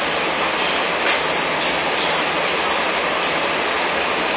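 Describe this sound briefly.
Steady, even noise of idling semi-truck engines.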